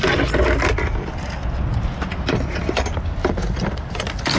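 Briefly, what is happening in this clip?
Irregular clicks, knocks and rustling from handling a plastic tool case and a corded impact wrench with its power cord, over a steady low rumble.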